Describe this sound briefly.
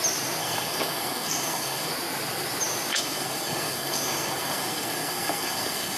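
Outdoor forest ambience.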